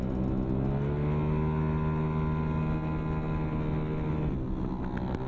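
A motor scooter's engine running at steady high revs under way, with wind rush on the microphone. The pitch lifts slightly early on, dips briefly about four and a half seconds in, then climbs again.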